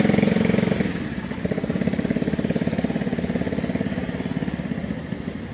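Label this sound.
engine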